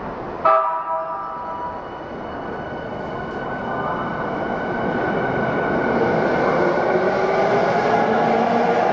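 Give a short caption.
Yokohama Minatomirai Railway Y500 series electric train pulling out and accelerating past.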